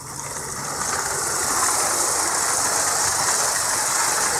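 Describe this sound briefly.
Model train driven by two LEGO 9V train motors running along its track: a steady whirring and rattling of motors and wheels.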